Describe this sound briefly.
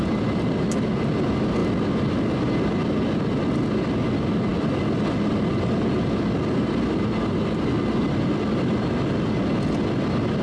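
Steady jet airliner cabin noise in flight aboard an Embraer E175: engine and airflow noise with no change in level, and a faint high steady tone above it.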